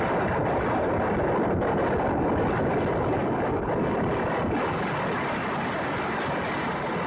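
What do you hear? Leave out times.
Loud, steady rush of wind buffeting the microphone at speed on a fast downhill run, mixed with wheels rolling on asphalt.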